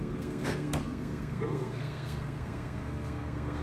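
A steady low mechanical hum with a faint steady tone in it, inside an elevator cab, with two light knocks in the first second.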